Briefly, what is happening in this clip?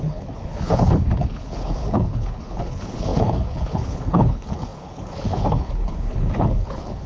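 Wind buffeting the microphone and water rushing past the hull of a surf boat being rowed at race pace.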